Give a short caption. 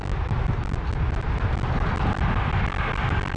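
Wind buffeting the microphone of a camera on a moving e-bike: a steady low rumble.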